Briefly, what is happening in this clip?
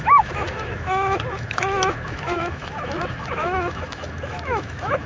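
Month-old puppies whining and squeaking while they nurse.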